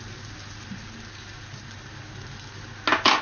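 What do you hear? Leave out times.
Paratha dough cooking on a hot tawa griddle, a faint steady sizzle, lightly seared for freezing.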